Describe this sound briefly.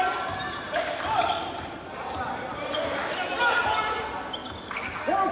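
Echoing gymnasium sound of a basketball game: a basketball bouncing on the hardwood court in scattered thuds, mixed with distant shouts and voices of players and spectators carrying in the large hall.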